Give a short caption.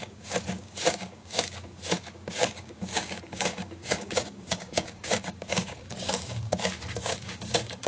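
Iceberg slime, air-dried slime with a crust, crackling under hands. First comes soft blue slime pressed by a hand.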